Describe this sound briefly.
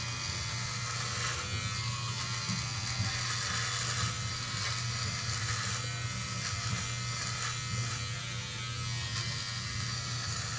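Braun All-in-One Series 5 electric trimmer running with a steady buzz as it cuts short head hair through its length guard.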